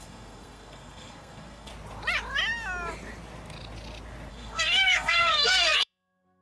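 A cat meowing: a short meow about two seconds in, then a louder, longer, wavering meow about four and a half seconds in that cuts off abruptly.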